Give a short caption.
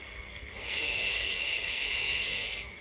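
A latex balloon being blown up by mouth.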